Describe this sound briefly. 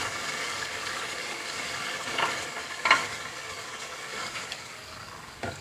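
Minced-meat and tomato masala, cooked down until the oil has risen, sizzling gently in the pan as fried bitter gourd is slid in from a plate.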